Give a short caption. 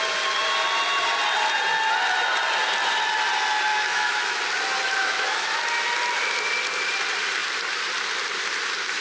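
Audience applauding.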